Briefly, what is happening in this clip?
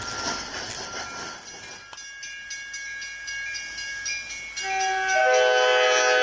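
MBTA commuter diesel locomotive sounding its multi-note air horn in the grade-crossing pattern: two long blasts, a short one and a final long one, as it approaches the station. Before that.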